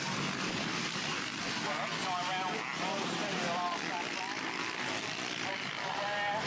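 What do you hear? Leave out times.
Motocross bikes' engines buzzing and revving as they race past, the pitch rising and falling with the throttle over a steady din.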